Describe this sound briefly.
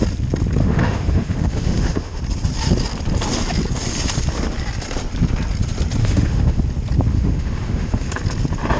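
Mountain bike descending a rough dirt trail: tyres rumbling over the ground and the bike's chain and parts clattering in quick, irregular knocks.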